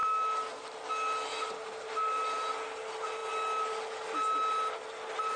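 A truck's backup alarm beeping steadily, one beep about every second, over a steady low hum.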